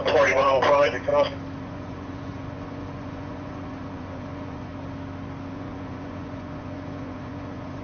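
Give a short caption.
Steady interior drone of a city transit bus, broken by two abrupt cuts. The last and longest part is a constant hum with a steady low tone while the bus stands at a stop, with a few short stretches of indistinct talk over it.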